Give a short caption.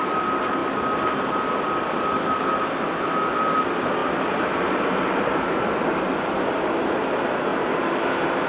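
Heavy diesel earthmoving machinery running steadily.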